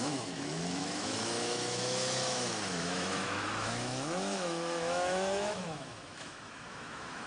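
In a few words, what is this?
motorcycle engine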